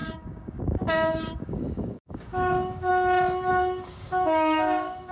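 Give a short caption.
A rapid string of British train horn blasts cut together from many clips.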